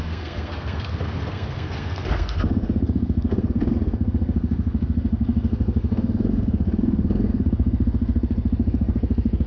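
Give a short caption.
ATV engine idling steadily close by.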